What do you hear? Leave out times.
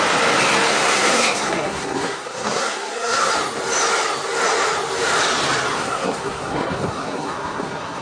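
Amtrak passenger train passing through the station at speed without stopping.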